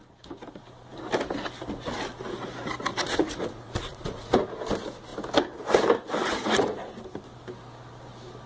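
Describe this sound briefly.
Handling noise from opening a gold panning kit box and taking out its plastic pans and parts: irregular rustling and scraping.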